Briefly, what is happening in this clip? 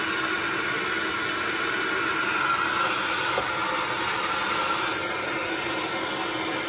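Handheld gas torch burning steadily against copper pipe, heating it to sweat-solder a fitting.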